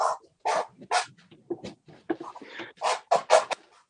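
Palette knife scraping wet paint down a canvas in short strokes, a few spaced out at first, then four quick strokes in a row near the end.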